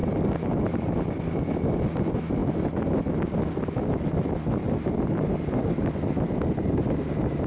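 Motorcycle riding at road speed: heavy, steady wind rush over the microphone with the engine's steady drone underneath.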